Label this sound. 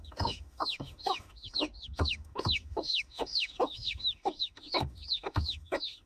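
chicks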